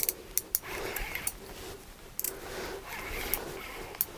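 Small ice-fishing reel being cranked, its gears turning quietly with scattered light clicks, as a hooked fish is reeled up.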